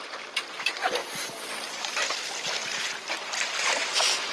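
Hooked fish thrashing and splashing at the sea surface beside the boat as it is reeled up to the landing net, among scattered clicks and water sloshing. The loudest splash comes about three and a half seconds in.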